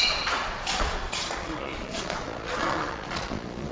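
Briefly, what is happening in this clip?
Table tennis balls being hit and bouncing: many short, sharp clicks of celluloid-type balls on bats and tabletops at irregular intervals, from the filmed table and others around it, with voices in the background.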